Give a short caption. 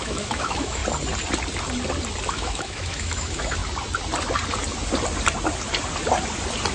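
Pond water splashing and trickling as a dense crowd of feeding carp churns the surface, with many small splashes and slaps scattered throughout.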